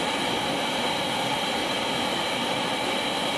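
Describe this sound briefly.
LPG gas torch with an aerating nozzle, fed from a 9 kg bottle through a regulator, burning with a loud, steady rushing flame.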